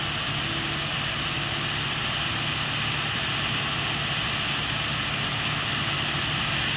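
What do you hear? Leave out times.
Claas Lexion combine harvester running steadily while harvesting grain: a continuous engine drone mixed with the hum of the cutter bar and threshing drum.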